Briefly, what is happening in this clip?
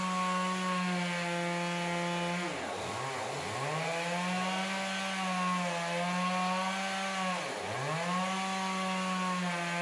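Two-stroke chainsaw running at high revs as it cuts through a log. Its engine pitch sags and recovers several times as the throttle is eased and the bar loads up.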